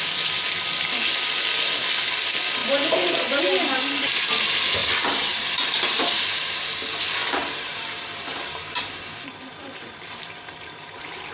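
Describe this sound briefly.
Meat and tomato paste frying and sizzling in an aluminium pot.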